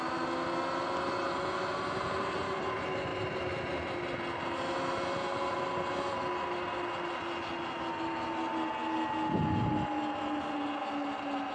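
Sur-Ron electric dirt bike cruising: a steady electric-motor whine made of several tones that drift slowly in pitch as the speed changes, over a rush of tyre and wind noise. A brief low thump comes about nine seconds in.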